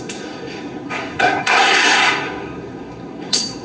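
A metal ladle and knife knocking and scraping against a large stainless steel stockpot while cheese curds are stirred in the whey. There is a sharp clink, then a louder metallic ring that lasts about half a second and fades, and another clink near the end.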